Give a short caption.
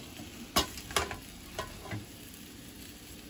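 A metal ladle scraping and clinking against steel pots as boiled basmati rice is scooped and layered over chicken masala for biryani.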